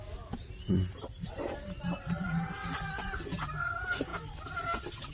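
Chickens clucking, with a quick run of high falling chirps between about a half and two seconds in, and a single short low thump about a second in.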